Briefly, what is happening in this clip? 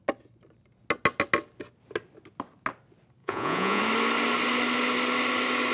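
A few plastic clicks and knocks as the lid goes onto a small electric food processor.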